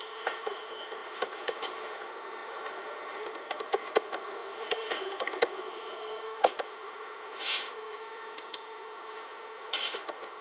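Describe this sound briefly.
Computer keyboard and mouse clicks: scattered single key presses and short runs of typing, irregularly spaced, over a faint steady hum.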